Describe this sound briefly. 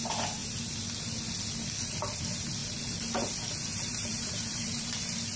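Chopped onion frying in hot oil in a nonstick pan. The sizzle starts suddenly as the onion goes in and grows gradually louder as the oil heats.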